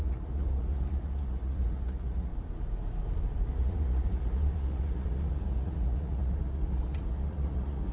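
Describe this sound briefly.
Land Rover Defender 90's 2.2-litre four-cylinder turbodiesel under way, a steady low engine drone mixed with road and tyre noise.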